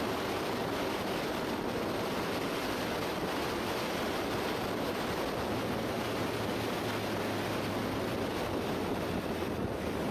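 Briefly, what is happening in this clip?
Steady wind rush over the microphone from riding at road speed. Underneath it is the low, steady hum of a Triumph Rocket 3 Roadster's three-cylinder engine at cruise.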